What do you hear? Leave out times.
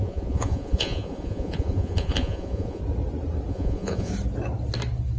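Light, scattered clicks and taps of small plastic parts being handled: a white styrene piece pressed against the black plastic base of a Hot Wheels car, about a dozen faint clicks over a low steady hum.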